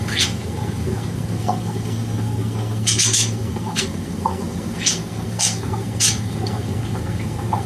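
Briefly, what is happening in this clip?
Pet birds giving scattered brief chirps and squawks, one sliding in pitch, over the steady low hum of running aquarium equipment.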